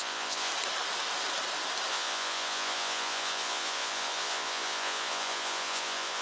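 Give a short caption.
Heavy rain pattering steadily on the car's roof and windshield, heard from inside the car, with a few sharp ticks scattered through it.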